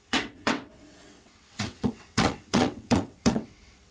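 A small hammer knocking on timber, tapping glued wooden frame pieces down into place: about eight sharp knocks, two early and then a quicker run of six in the second half.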